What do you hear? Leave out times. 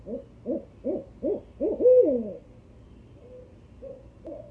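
Barred owl hooting.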